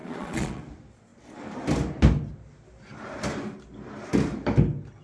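Wooden computer-table drawers being slid open and pushed shut several times, each slide swelling and ending in a sharp knock.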